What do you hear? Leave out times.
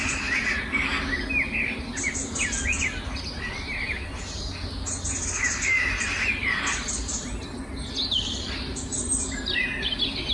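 Small garden birds chirping and calling throughout, many short high notes in quick series.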